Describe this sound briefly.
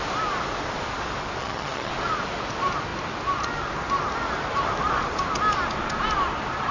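Several birds calling over and over, short arching calls overlapping each other against a steady background hiss.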